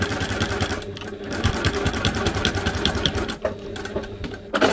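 Domestic sewing machine with a walking foot top-stitching binding onto vinyl, the needle running in fast, even strokes. It dips briefly about a second in and goes quieter later, with a louder clatter near the end.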